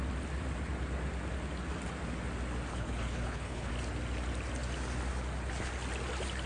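Steady rushing of river current, with a heavy low rumble of wind on the microphone.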